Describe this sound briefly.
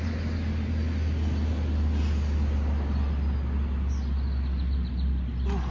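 Outdoor ambience.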